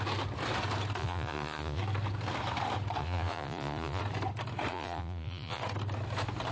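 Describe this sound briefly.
Blister-packed die-cast toy cars being flipped through on store display pegs: their plastic bubbles and card backs clack and crinkle in quick irregular clicks. A steady low hum runs underneath.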